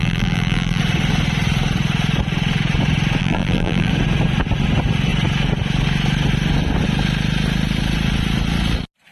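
Motorcycle engine running at a steady cruising speed while riding, heard from the pillion seat. The sound stops abruptly near the end.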